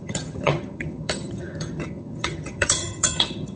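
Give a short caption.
Metal spoon clinking against a ceramic plate and bowl while eating.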